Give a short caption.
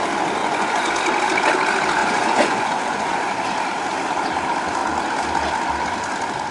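SNCF X 3800 'Picasso' diesel railcar pulling away.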